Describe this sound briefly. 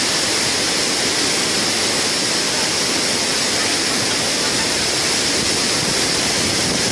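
Steady, unbroken rush of fast-flowing river water.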